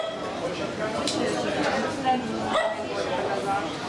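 A dog yelping and yipping a few times, the first sharp yelp right at the start, over people's chatter.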